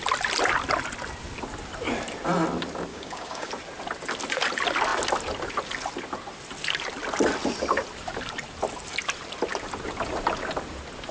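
Canoe paddle strokes with a wooden paddle: water swishing and dripping off the blade, a stroke every couple of seconds.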